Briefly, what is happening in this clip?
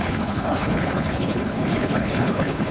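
Freight diesel locomotive horns sounding over the steady rumble and clickety-clack of a passing freight train.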